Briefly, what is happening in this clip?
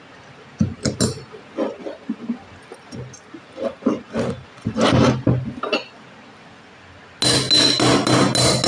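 Hand tools and metal parts clinking and knocking against a Hero Splendor Plus aluminium cylinder head as its camshaft is fitted.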